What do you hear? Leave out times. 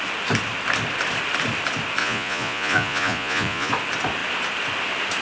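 Heavy rain drumming steadily on a sheet-metal roof, with a few sharp knocks over it.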